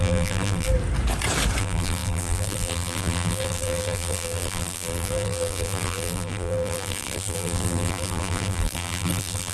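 Garden pruning shears snipping eggplant leaves: two sharp clicks, one about three-quarters of the way through and one near the end, over the rustle of leaves being handled. A bird calls in the background in short, low, repeated notes.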